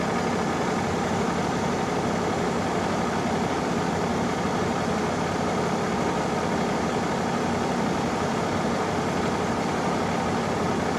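Heavy vehicle engine idling close by: a loud, steady, unchanging drone with a constant hum.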